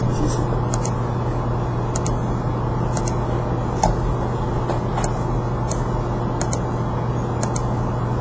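Irregular clicks of a computer mouse, roughly one a second, over a steady low electrical hum.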